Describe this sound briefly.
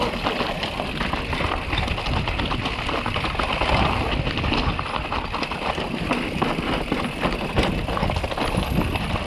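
Mountain bike riding down a rough, rocky trail: a constant clatter of tyres over stones and the bike's chain and frame knocking.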